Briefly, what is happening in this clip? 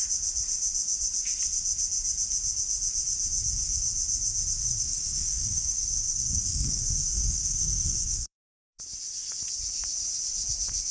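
Steady, high-pitched chorus of insects.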